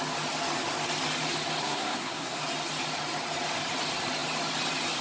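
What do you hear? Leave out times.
Shielded metal arc (stick) welding: the electrode's arc crackling and hissing steadily, over a steady low machine hum.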